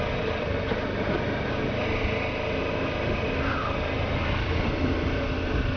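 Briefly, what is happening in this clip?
Kawasaki Versys-X 300 parallel-twin engine running steadily while the bike rolls over a loose, rocky trail, with the rumble of tyres on rock and gravel.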